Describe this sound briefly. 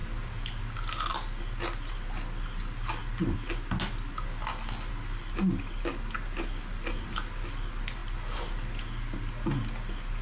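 Close-up chewing and biting of crispy pata, deep-fried pork knuckle, its crackling skin crunching in irregular bites with wet mouth sounds.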